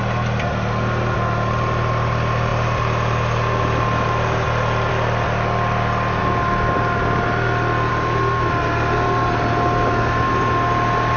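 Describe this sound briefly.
Grasshopper 718 zero-turn riding mower's engine running steadily as the mower drives across the grass, with a whine that fades in and out.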